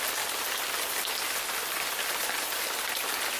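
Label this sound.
water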